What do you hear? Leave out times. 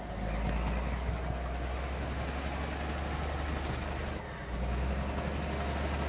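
Toyota Land Cruiser HDJ80's 4.2-litre turbo-diesel engine running hard under load with a deep steady rumble as the truck crawls through a deep rut.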